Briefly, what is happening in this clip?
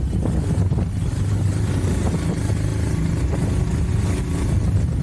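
Royal Enfield Himalayan sidecar outfit's single-cylinder engine running steadily under way, with wind and road noise.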